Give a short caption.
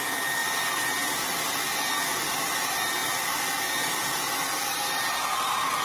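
Handheld hair dryer running steadily, a rush of air with a thin high whine.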